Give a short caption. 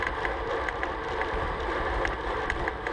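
Steady wind rush over a bike-mounted action camera's microphone, mixed with the hum of road-bike tyres on asphalt, riding at about 47 km/h.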